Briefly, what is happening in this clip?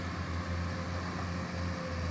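Diesel engine of a Komatsu PC200 hydraulic excavator running steadily while it digs and loads dirt.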